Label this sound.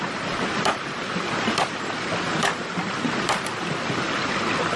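stream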